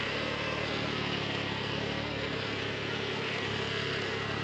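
Triumph Tiger Sport 660's inline three-cylinder engine idling steadily.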